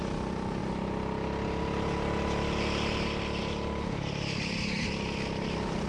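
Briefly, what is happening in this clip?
Kart engine running hard on track, its pitch dipping and climbing again several times as it slows for corners and accelerates back out.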